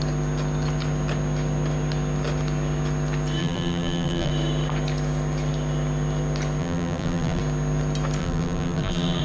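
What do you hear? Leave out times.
Steady electrical hum throughout, with small scattered clicks of fingers mixing rice on a ceramic plate and of chewing.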